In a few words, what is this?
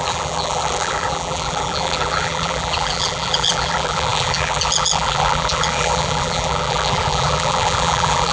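bird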